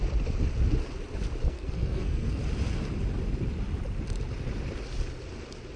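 Wind buffeting the microphone in a heavy, uneven low rumble, over small waves washing against the shoreline rocks.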